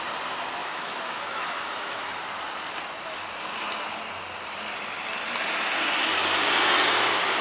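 Steady rushing outdoor noise, swelling louder near the end, with one faint click a little past halfway.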